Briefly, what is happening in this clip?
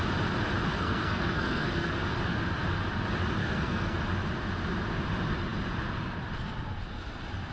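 Wind rushing over a body-mounted action camera's microphone while a snowboard slides and scrapes steadily down packed snow.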